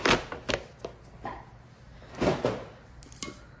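Glass candle jars with metal lids knocking and clinking as they are handled and set down on a table: a few scattered knocks, the loudest about two and a half seconds in.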